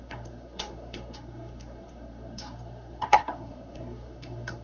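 Black plastic spoon tapping and scraping on the bottom of a glass casserole dish while spreading meat sauce: scattered light clicks, with one sharper knock a little past three seconds in. A low steady hum runs underneath.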